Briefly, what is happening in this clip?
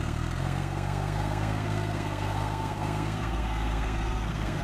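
John Deere 5050D tractor's diesel engine revved hard and eased off over and over, its pitch rising and falling several times, while driven in reverse gear to lift the front end in a stunt.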